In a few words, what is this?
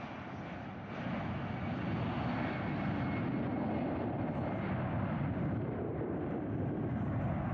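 jet airliner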